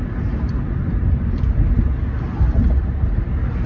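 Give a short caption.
Steady low road and engine rumble inside the cabin of a moving car.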